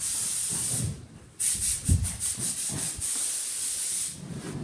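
Wooden corner-cabinet door pushed shut by hand, with a dull knock about two seconds in and a few softer ones after. A sharp, high rubbing hiss comes in two stretches, the second one pulsing quickly.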